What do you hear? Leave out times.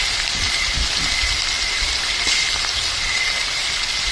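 Ground meat and sliced red hot dogs sizzling steadily in oil in a wok, with a few faint clicks.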